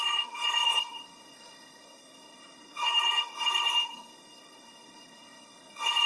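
Mobile phone ringing with a double-ring tone: three rings about three seconds apart, each made of two short trilling bursts.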